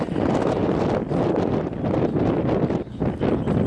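Gusty wind buffeting the microphone, an uneven rush that drops briefly about three seconds in.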